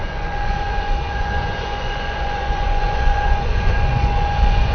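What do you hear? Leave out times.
Fendt 1050 tractor with its six-cylinder diesel pulling a John Deere N530C air seeder: the engine rumbles under load beneath a steady high-pitched whine that holds one pitch throughout.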